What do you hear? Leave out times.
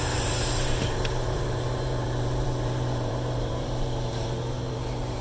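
Steady low machine hum.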